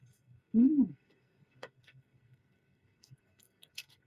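A short hummed "mmm" with a rising-then-falling pitch about a second in, then scattered faint clicks of chewing a fried chicken wing.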